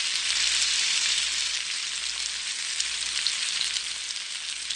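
Diced onion, green bell pepper and tomato sautéing in oil in a frying pan: a steady sizzle with many small crackles.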